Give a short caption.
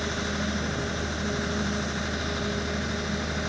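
Engine of a truck-mounted flash-butt rail welding machine running steadily, a constant even hum.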